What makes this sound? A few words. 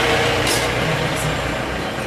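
birds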